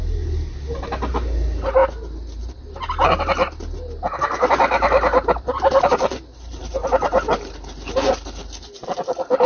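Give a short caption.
Domestic geese feeding on a hand-held lettuce.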